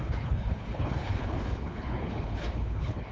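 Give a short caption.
Loaded freight wagons rolling past close at speed, a continuous rumble with wheels clattering over the rail joints.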